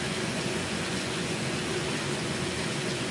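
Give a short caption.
1963 Frigidaire Custom Imperial washer in its spin cycle: the tub spins at speed, driven by its Multi-Matic belt-drive transmission, making a steady mechanical whirring and rushing.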